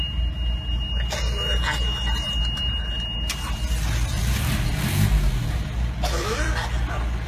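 Small site dumper's diesel engine running with a steady low rumble.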